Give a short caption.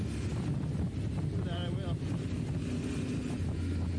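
Yamaha Ténéré 700's parallel-twin engine running under way on a dirt road, its pitch rising and falling gently with the throttle, with wind on the microphone.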